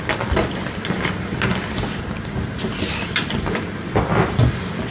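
Nylon paracord strands being handled and pulled through the fingers while a tangle is worked out: faint scattered soft ticks and rustles, with a brief hiss about three seconds in.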